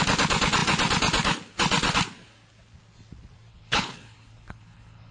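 Machine gun firing fully automatic: a long rapid burst that stops about one and a half seconds in, a short second burst, then a single shot about four seconds in.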